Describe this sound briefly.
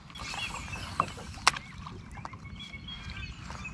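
Small birds chirping and calling over a steady low rumble.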